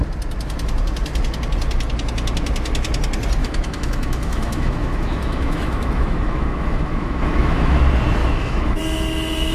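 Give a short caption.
Steady low rumble of a vehicle moving along the road, with horns honking.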